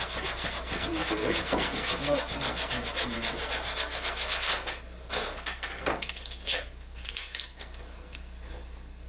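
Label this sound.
hand sanding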